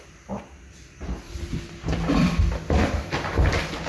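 Footsteps on a hard floor, about two a second, starting about a second in, with a faint low hum underneath.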